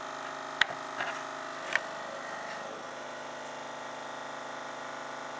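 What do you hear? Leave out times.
Hands handling a perfboard circuit on a wooden tabletop: scattered clicks, taps and rubbing in several short clusters.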